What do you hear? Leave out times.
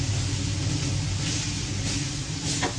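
Chicken strips with onions and peppers sizzling on a cast-iron griddle pan over a gas burner, with a steady low hum beneath.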